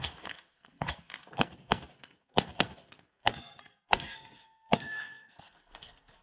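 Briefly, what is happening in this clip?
Pistol shots fired in quick strings on a practical shooting stage, about a dozen in all.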